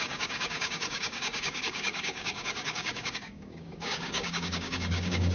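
Handsaw cutting across a wooden board in quick, even strokes, with a short pause a little past halfway before the sawing resumes. A low drone joins near the end.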